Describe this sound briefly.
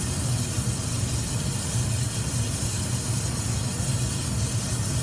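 Oxy-acetylene torch flame running steadily with a low rumble and hiss as it melts a silver and copper charge in a casting crucible.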